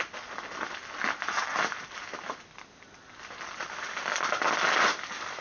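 Plastic wrapping on a package being crinkled and pulled at by hand, in irregular rustling bursts that get loudest about four to five seconds in.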